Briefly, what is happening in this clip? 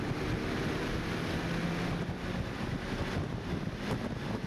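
Inside the cabin of a 2012 Mini Cooper S lapping a race track: a loud, steady rush of wind, road and tyre noise. The turbocharged 1.6-litre four-cylinder engine is heard under load beneath it.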